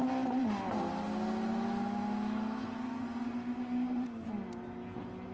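Drag-racing hatchback engines at full throttle, pulling away down the strip. The engine note climbs, drops abruptly at a gear change under a second in, climbs again and drops at another change about four and a half seconds in, fading with distance. There is a sharp crack just under a second in.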